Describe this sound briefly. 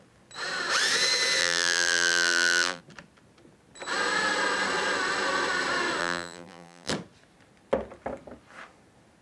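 DeWalt cordless drill/driver driving wood screws into pre-drilled hardwood.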